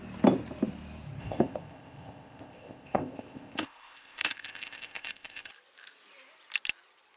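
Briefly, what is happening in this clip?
Glass beer bottles clinking and knocking against each other and the wood as they are lifted from crates and stacked into a wooden pallet cart.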